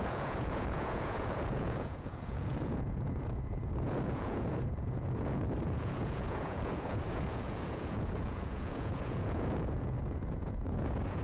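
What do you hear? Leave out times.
Wind rushing and buffeting over the camera microphone on a moving Arora 50cc motorbike, with the small engine's steady low hum underneath. The buffeting eases briefly a few times.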